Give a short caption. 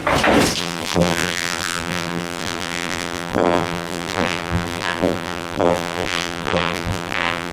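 Tableware clinking at the table: a dozen or so sharp, irregular clinks and knocks of a spoon and plates being handled.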